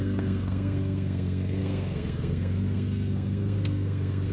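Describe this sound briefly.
A motor running with a steady low hum, its pitch and loudness unchanged throughout.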